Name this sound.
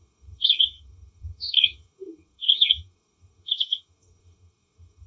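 bird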